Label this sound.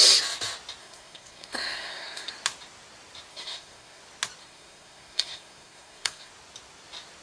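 drill pen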